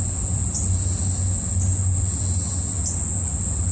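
Steady, high-pitched insect chorus: one unbroken shrill trill, with a few short rising chirps over it.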